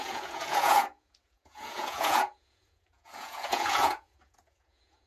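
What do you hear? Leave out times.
Plastering trowel scraping wet plaster across a block wall in repeated strokes.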